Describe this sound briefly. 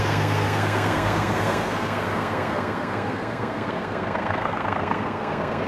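Traffic noise from a convoy of police vans driving past on a city street: engines running and tyres on the road.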